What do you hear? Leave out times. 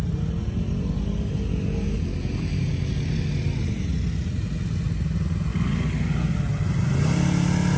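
Side-by-side UTV engines revving as the buggies drive over sand dunes, the pitch rising and falling again and again.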